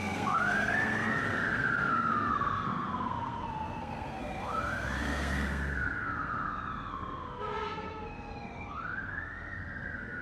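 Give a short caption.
Steady city traffic noise.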